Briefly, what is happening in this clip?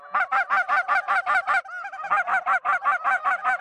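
Loud, near-constant goose honking, many calls overlapping in rapid runs with a few short breaks.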